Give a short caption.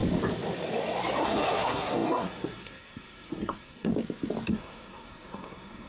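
A car driving out through deep snow.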